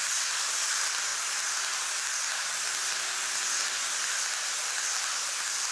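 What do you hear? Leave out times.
N gauge model train (GreenMax Keikyu New 1000 series) running on TOMIX track: a steady high hiss of metal wheels rolling on the rails, with fine rapid clicking.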